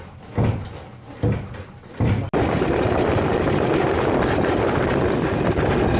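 A few dull thumps. Then, cutting in suddenly about two seconds in, the steady rush of a lowered Citroën 2CV on the move: tyre and road noise with wind, picked up close to the rear wheel.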